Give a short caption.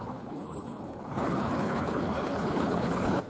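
Town street ambience: road traffic with people talking, a steady background that jumps in level and character several times where short clips are joined.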